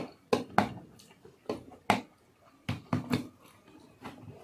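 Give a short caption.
Scattered quiet clicks and knocks of metal forks and a plastic spoon tapping against plates and a glass sauce bowl.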